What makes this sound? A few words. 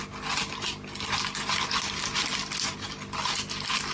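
packaging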